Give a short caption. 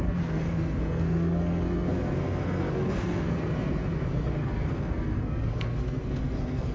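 Renault 19's transplanted Mégane RS 2.0-litre turbocharged four-cylinder (F4R 774), heard inside the cabin, accelerating hard from a standing start.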